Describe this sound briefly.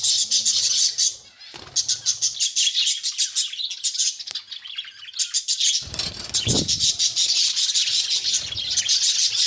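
A flock of budgerigars chirping and chattering continuously in a dense, high-pitched din with only brief breaks.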